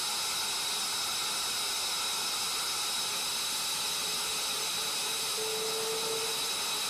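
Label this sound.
jet engine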